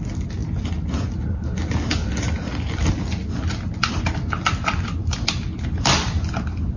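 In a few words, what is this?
rustling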